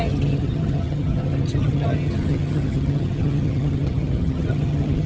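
Steady low roar of an airliner cabin in flight, engine and airflow noise, with faint snatches of passengers' voices over it.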